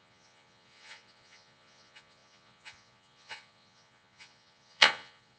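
Pickaxe striking into garden soil: faint scattered ticks, then one loud heavy blow a little before the end.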